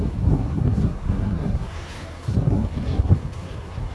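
Wind buffeting the microphone in irregular gusts, a low rumbling with a rushing hiss about halfway through.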